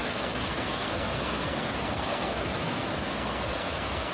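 Ocean surf washing onto a beach, a steady rush of waves.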